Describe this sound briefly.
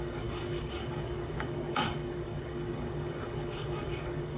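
A knife slicing plums thinly on a cutting board: faint soft cuts and scrapes.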